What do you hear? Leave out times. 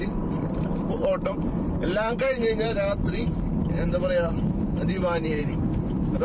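A man talking over steady road and engine noise inside a moving car's cabin.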